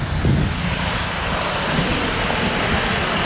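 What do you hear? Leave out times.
Town street ambience: road traffic passing with a steady low rumble.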